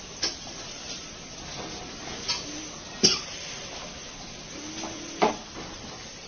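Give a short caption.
Steady high hiss with about six scattered light knocks and clinks of metal cookware.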